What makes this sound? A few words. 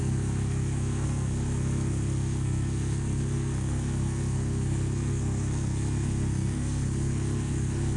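motorcycle engine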